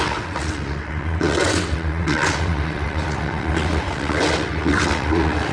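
A spoon scraping thick banana bread batter out of a plastic mixing bowl into a metal loaf tin, with several short scrapes and soft knocks over a steady low hum.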